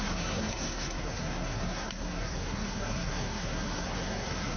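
2003 Chevy S10's 2.2-litre four-cylinder engine idling steadily, heard from inside the cab. A few light clicks come about a second in, and a sharper click at about two seconds.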